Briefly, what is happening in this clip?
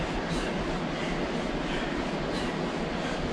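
Steady background hiss with faint, scattered rustling.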